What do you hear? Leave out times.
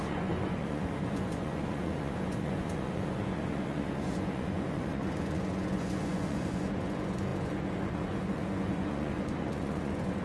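20W fiber laser engraver running while it marks a stainless steel knob: a steady machine hum with a high hiss that comes and goes in stretches.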